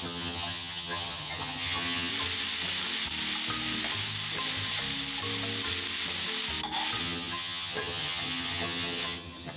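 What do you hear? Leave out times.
Shredded cabbage, carrot and bell pepper sizzling in olive oil in a frying pan while a wooden spatula stirs them.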